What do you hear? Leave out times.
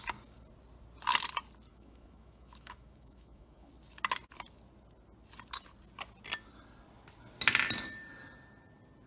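Metal tool and oil filter clicks and clinks as a new oil filter is fitted and tightened by hand.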